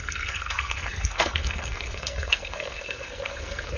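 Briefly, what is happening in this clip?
Water running in short spells, with small clicks and knocks as boiled duck eggs are handled in a ceramic bowl.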